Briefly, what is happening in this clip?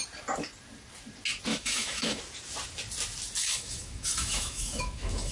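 Eating at a table: metal chopsticks and spoons clicking and clinking against bowls now and then.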